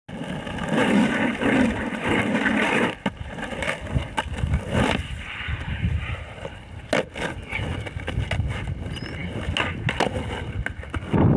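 Skateboard wheels rolling over hard ground, broken by sharp clacks of the board being popped and landing, about five times, the loudest a little past halfway. Near the end two clacks come close together as a flip trick is popped and landed.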